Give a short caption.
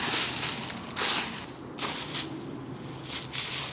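Dry fallen leaves crunching and rustling as hands scoop and crush them, with many sharp crackles. Later the sound thins to scattered clicks.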